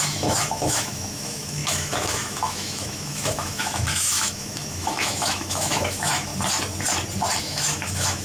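Silicone spatula stirring a thickened sweet potato and custard kheer in a nonstick pan: irregular soft taps and scrapes against the pan, with a longer scrape about four seconds in, over a faint steady hum.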